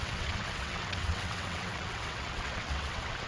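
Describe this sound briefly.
Pond spray fountain: its jet of water falls back onto the pond surface in a steady, even splashing hiss that does not change, with an uneven low rumble underneath.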